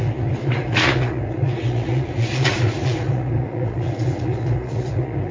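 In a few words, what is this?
book pages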